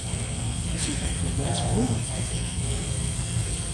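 Steady machine-room ambience of industrial fans running in a large factory hall: a constant low hum under a steady high-pitched hiss.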